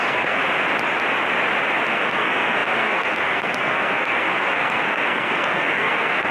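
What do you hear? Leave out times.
Steady loud static hiss from the Cessna 152's COM radio, which the pilot thinks is slowly dying.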